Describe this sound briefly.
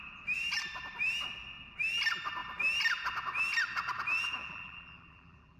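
Grey francolin (teetar) calling.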